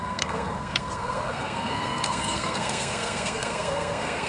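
Electric motor and gearbox of a 1/10-scale MST CMX RC crawler whining steadily as it creeps along, with a few light clicks.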